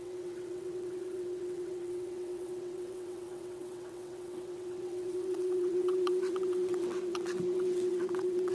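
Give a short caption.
Steady single-pitched electrical hum from the reef aquarium's running equipment.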